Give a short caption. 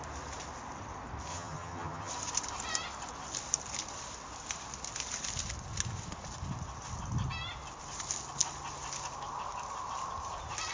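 Rustling and crackling of plant stems and foliage as annual flowers are pulled up by gloved hands, with a few short bird calls in the background.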